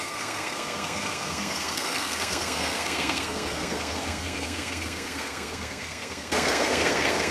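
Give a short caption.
Motorised Lego trains running on plastic track, a steady whir with wheels clicking over the track joints.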